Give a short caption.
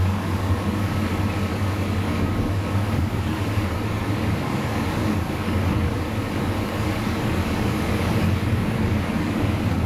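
Car engine running and tyres rolling over a rough dirt track, heard from inside the vehicle as a steady low rumble.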